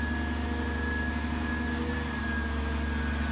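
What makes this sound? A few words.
motor grader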